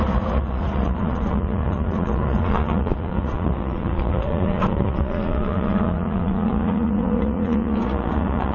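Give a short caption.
1997 BMW M3's straight-six engine at racing speed, heard from inside the stripped, roll-caged cabin along with road and wind noise.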